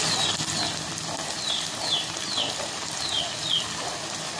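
A ring of sel roti batter sizzling in hot oil in an iron kadai, a steady frying hiss. Over it a bird gives short, falling chirps, about seven times.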